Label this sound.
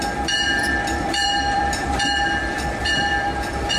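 locomotive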